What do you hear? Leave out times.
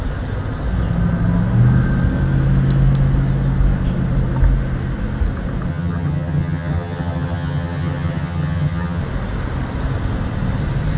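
City street traffic running past, a continuous hum of car engines and tyres.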